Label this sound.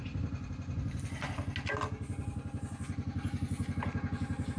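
ATV engine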